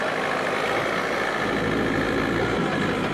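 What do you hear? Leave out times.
JCB 3DX backhoe loader's diesel engine running under load, its note rising and falling as the machine drives and works its front loader.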